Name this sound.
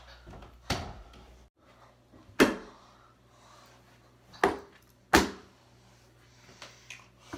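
door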